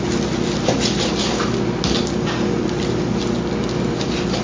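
Kitchen knife cutting salt-cured bacon into cubes: faint, irregular taps and squishes of the blade going through the fat onto a plastic cutting board.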